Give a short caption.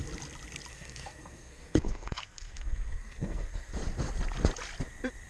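Shallow river water splashing as a fish is landed by hand.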